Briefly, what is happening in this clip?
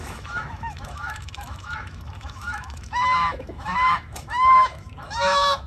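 Chinese goose calling: a run of soft short calls.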